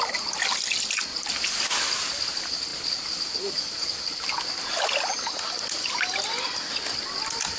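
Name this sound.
stream water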